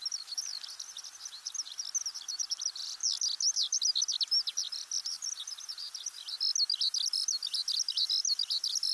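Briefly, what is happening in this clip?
Eurasian skylark singing: a long, unbroken stream of rapid, high chirps and trills.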